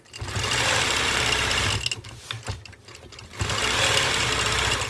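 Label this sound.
quilting machine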